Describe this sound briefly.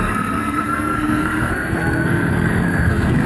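An ASA speed truck's race engine, heard from inside the cab while lapping an oval.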